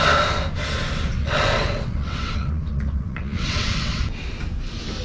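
A man breathing heavily through his mouth, panting after a struggle: quick breaths at first that slow toward the end, over a steady low hum.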